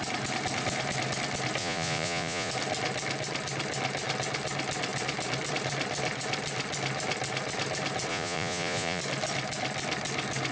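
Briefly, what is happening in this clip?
Eachine ET1 (M90) model hit-and-miss gas engine running steadily with a rapid, even firing beat, belt-driving a small 12-volt DC motor used as a generator.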